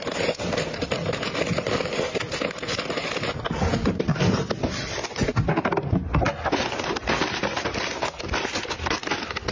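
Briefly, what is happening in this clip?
Plastic snack packets and wrappers crinkling and rustling as they are handled and packed into storage, with scrapes and light taps throughout.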